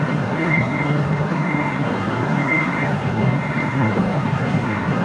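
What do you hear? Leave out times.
Motion alarm of a slow-moving motorized lift beeping.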